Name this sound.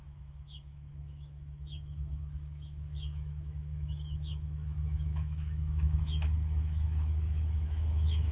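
vehicle engine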